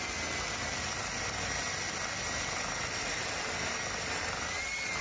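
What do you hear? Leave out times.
Cordless drill boring a hole into an aspen log round.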